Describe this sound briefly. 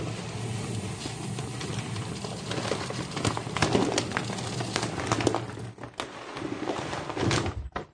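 Water being poured into a planted aquarium over its soil substrate, a steady splashing hiss with irregular crackles and crinkling of plastic.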